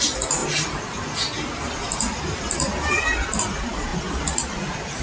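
Computer mouse clicking: short sharp clicks, some in quick pairs, about one every second, over faint background hiss.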